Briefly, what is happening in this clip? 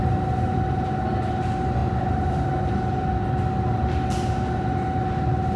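Underground railway platform ambience.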